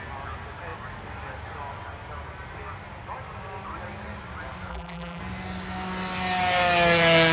Unnamed Road, Derby, UK - British Motorcycle Grand Prix 2004 ... 125 warm up ...
British Motorcycle Grand Prix 2004 ... 125 warm up ... one point stereo mic to minidisk ...